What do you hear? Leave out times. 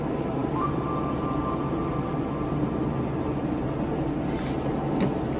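Car heard from inside the cabin while driving on a wet road: steady engine and tyre noise.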